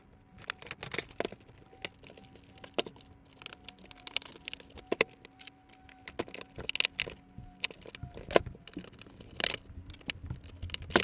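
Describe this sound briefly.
Plastic casing and covers of an HP inkjet printer clicking, knocking and rattling as it is handled and turned, with irregular sharp clicks throughout, while the clips holding the case together are sought out.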